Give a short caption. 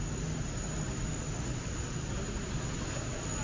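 Steady indoor airport-terminal ambience: an even hiss over a low hum, with a faint thin high whine running through it.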